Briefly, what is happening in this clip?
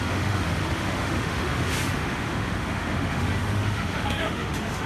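Busy city-street ambience: steady road-traffic noise with people's voices in the background.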